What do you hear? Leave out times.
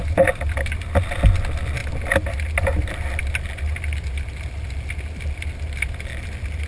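Muffled underwater sound heard through a camera housing.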